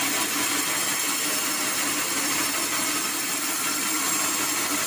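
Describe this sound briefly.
Band sawmill blade cutting through hard acacia wood: a steady sawing noise over the running motor, unchanged throughout.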